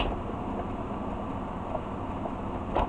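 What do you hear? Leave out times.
Hands working at a tight-fitting cardboard box lid.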